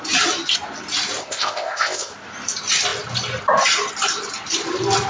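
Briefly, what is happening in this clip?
Hand-milking a cow.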